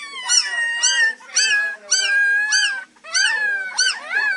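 Three-week-old beagle puppies howling: high, thin, overlapping cries, with quick rising-and-falling yelps about twice a second mixed with a few longer held wails.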